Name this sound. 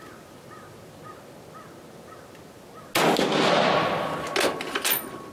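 rifle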